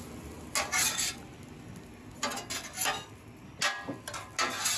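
Metal spatula and bench scraper scraping and clanking on a steel flat-top griddle while chopping and turning fried rice, in about half a dozen sharp strokes.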